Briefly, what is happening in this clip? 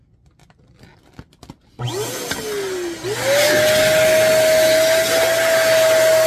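Electric balloon pump inflating a clear bubble balloon. A few faint handling clicks come first.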